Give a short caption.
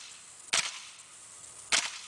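Five suppressed shots from a Smith & Wesson M&P15-22 semi-automatic .22 LR rifle fitted with a SilencerCo Sparrow suppressor and firing subsonic ammunition.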